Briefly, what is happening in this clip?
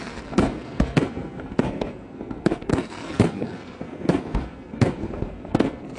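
Fireworks display over the sea: a few scattered loud bangs from bursting shells.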